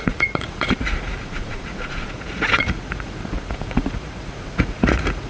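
A handful of sharp plastic clicks and knocks, the loudest about two and a half seconds in, with faint rustling between, from hands handling a Phantom quadcopter drone, its case, and the remote controller with a tablet.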